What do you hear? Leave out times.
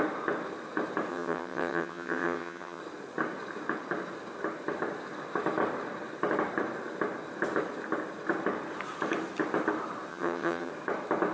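Distant fireworks going off in quick succession.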